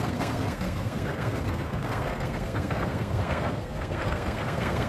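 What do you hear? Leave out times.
Very rough storm surf breaking on a beach in gale-force wind, with heavy wind buffeting the microphone.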